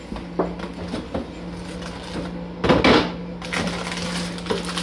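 Food containers and packages being handled inside an open refrigerator: scattered light clicks and knocks of plastic, with one louder knock about three seconds in, over a steady low hum.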